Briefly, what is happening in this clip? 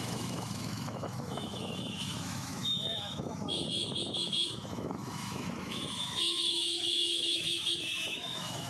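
Several motorcycles riding along together, their engines running under a steady low rumble of wind on the microphone from the moving bike; short high-pitched tones come and go over it.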